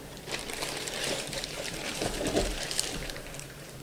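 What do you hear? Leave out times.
Clear plastic bags around a pair of cowboy boots rustling and crinkling as the boots are lifted out of a cardboard box and stood on a stone countertop.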